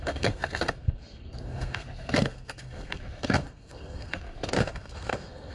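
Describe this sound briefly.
Skateboard on concrete during backside flip attempts: the tail popping, the board clacking down onto the ground and wheels rolling, in many sharp separate knocks.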